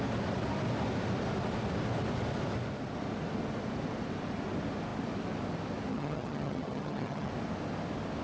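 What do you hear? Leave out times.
E5 series Shinkansen creeping slowly along the platform toward a waiting E3 series set to couple.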